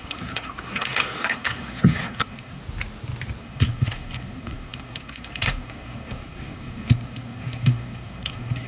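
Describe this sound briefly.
Small clicks and light clatter of an action figure's plastic and die-cast parts being handled and snapped together, scattered and irregular.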